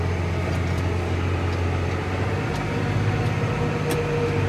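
John Deere 8400 tractor's six-cylinder diesel engine running steadily under load, heard inside the cab. The low drone shifts slightly about halfway through, and a faint steady whine comes in near the end.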